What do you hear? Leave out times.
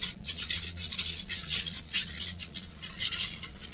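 Small plastic spoon stirring and scraping a DIY candy powder-and-water mix in a plastic tray: a quick, faint run of scratchy strokes.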